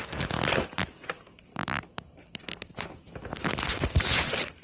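Cardboard box flap and plastic-wrapped contents rustling and crinkling as hands rummage in a craft-kit box, in irregular bursts, the longest near the end.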